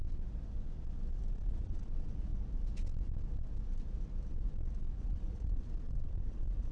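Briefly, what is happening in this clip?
Steady, loud low rumble of a vehicle driving along an open road: road, engine and wind noise, heaviest in the bass.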